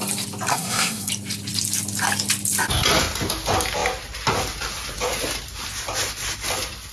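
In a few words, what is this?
scrubbing brush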